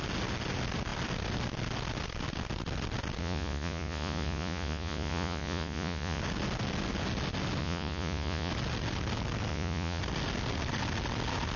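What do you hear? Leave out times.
Suzuki SV650's V-twin engine under hard acceleration.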